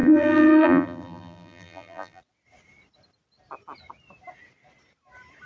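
A cow mooing once: a single call, about a second long, that rises sharply in pitch and then holds before stopping.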